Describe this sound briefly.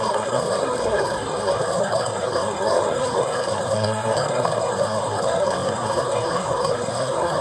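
Steady outdoor ambience: a constant low hum and hiss, with faint, evenly repeating high insect chirps over it.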